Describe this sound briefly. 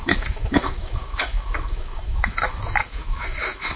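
Wild boars, an adult and a striped piglet, making a run of short sharp clicks and crunches as they root and feed.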